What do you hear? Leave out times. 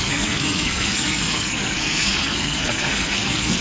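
Automatic carton packaging machinery running with a steady hiss-like mechanical noise, broken by a few sharp clicks from its mechanisms.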